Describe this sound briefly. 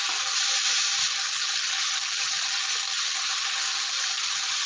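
Red snapper heads sizzling steadily in hot frying oil in a wok.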